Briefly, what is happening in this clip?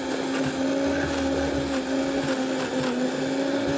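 Vitamix blender running at high speed, pureeing fresh coconut meat with coconut water into coconut whipped cream.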